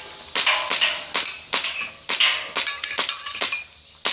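Airsoft pistol fired rapidly: about a dozen sharp cracks, mostly in quick pairs, with a short pause near the end.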